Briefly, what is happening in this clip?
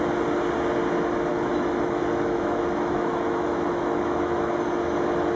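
Steady electrical and mechanical hum of ICE electric trains standing and moving in the station throat, with a few fixed low tones over a noisy rumble.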